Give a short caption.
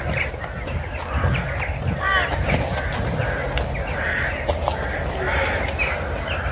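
A flock of crow-family birds calling together: many short, harsh calls overlapping without a break, the evening hubbub of a gathering flock.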